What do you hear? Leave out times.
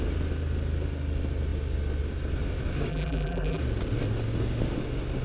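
Honda Transalp motorcycle engine running steadily while riding.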